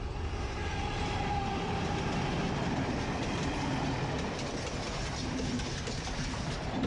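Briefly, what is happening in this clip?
Diesel train passing close by: engine note with wheels clicking over the rail joints.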